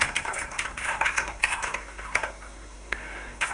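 Typing on a computer keyboard: a quick run of keystrokes, a pause of about a second past the middle with one lone click, then a few more keys near the end.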